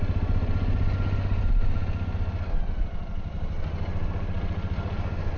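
Engine of a Kawasaki 4x4 utility vehicle (UTV) running at low revs, a steady rapid putter.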